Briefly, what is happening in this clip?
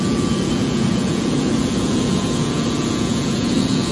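Hydraulic metal baler running: a steady hum and whir from its hydraulic pump and motor.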